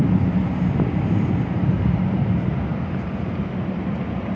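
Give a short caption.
Manhattan street traffic: a steady low rumble of cars and taxis on the avenue, with no single vehicle standing out.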